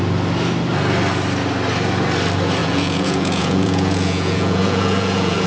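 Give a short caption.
Lawn mower engine running steadily, its pitch wavering slightly.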